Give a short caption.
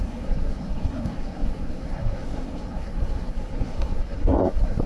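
Wind rumbling and buffeting on the microphone of a handheld camera carried outdoors, over a faint steady hum.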